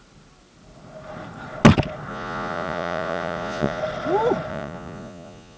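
A sharp knock about one and a half seconds in, then a swelling rush of air with a steady whistle over a helmet camera's microphone as a rope jumper falls from a 50 m chimney, and a short rising whoop near the end.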